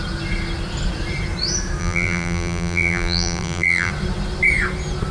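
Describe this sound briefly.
Birds chirping in the background.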